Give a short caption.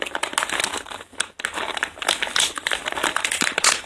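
Thin clear plastic packaging of a pack of daifuku mochi crinkling as hands handle it and pull the plastic tray out of its bag. The crackling is dense and irregular, with a few short pauses.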